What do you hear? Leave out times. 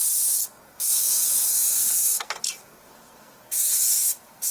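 Aerosol can of paint remover spraying in many short hissing bursts.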